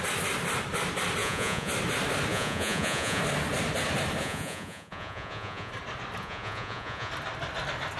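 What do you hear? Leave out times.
Freight cars rolling past with steady wheel clatter on the rails.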